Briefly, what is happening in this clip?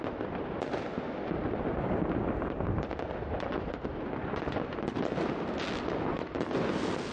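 Many fireworks going off at once across a city: a steady mass of overlapping bangs, pops and crackles, some near and sharp, most distant.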